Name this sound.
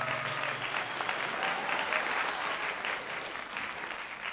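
applause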